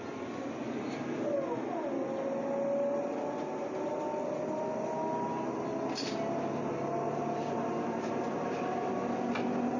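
City bus engine and drivetrain heard from inside the bus as it pulls away and speeds up. Its whine dips in pitch about two seconds in, then climbs slowly as the bus gathers speed. A sharp click comes about six seconds in.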